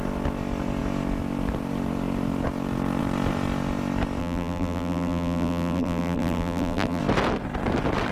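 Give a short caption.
Yamaha YZF-R125's 125 cc single-cylinder four-stroke engine running at a steady pace on the move, with wind rumble on the microphone.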